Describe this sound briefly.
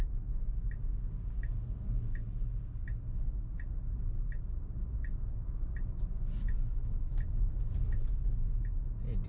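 Inside an electric Tesla Model Y's cabin: steady low road and tyre rumble.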